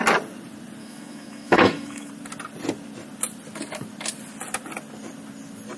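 A short scrap of 2x4 set down with a single sharp wooden knock on the barn-wood lid about one and a half seconds in, after a brief scrape. Light clicks and taps follow as the piece is handled and lined up on the boards.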